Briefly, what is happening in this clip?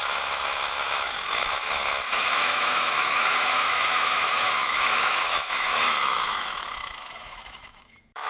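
Rotary hammer drill boring into concrete in three long runs, the first two tailing off before the next starts abruptly. It is drilling injection holes for polyurethane waterproofing grout.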